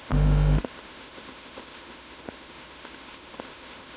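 A loud low buzz lasting about half a second, then a steady faint hiss with a few faint clicks: the optical soundtrack of old film leader running before the picture starts.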